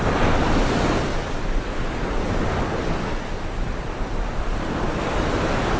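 Ocean surf breaking on a rocky shore: a steady rush of wave noise that swells and ebbs, loudest about a second in and again around three seconds.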